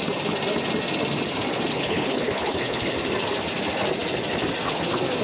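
A 16mm scale garden railway locomotive running along its track, heard from a camera riding on it. The sound is a steady rumble of wheels on rail with a constant high hiss.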